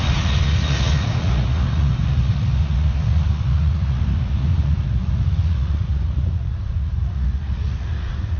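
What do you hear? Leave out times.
Twin-engine narrow-body jet airliner on its takeoff roll.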